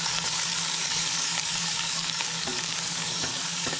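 Sliced onions frying in hot oil in a pot, a steady, even sizzle: the browning stage that starts a biryani.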